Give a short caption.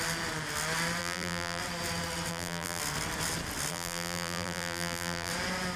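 Blade 350 QX quadcopter's four electric motors and propellers, heard from a camera mounted on the craft: a loud, steady buzzing drone. Its pitch wavers up and down with dips at a few points as the motor speeds change in flight.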